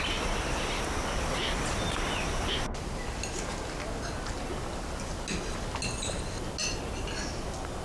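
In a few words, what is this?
cutlery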